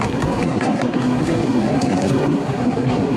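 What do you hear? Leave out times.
Quarter-scale miniature railroad cars rolling along the track, heard from aboard the train: a steady rumble of wheels with a continuous clickety-clack.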